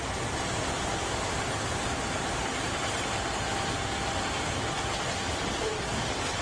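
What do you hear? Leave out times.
Cab noise of a Škoda-built BDZ class 44 electric locomotive running at speed: a steady, loud rush of wheels on rail and air.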